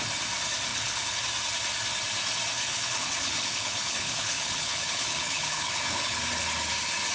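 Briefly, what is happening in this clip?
Stand-mounted diamond core drill running steadily, its core bit cutting down into a reinforced concrete floor.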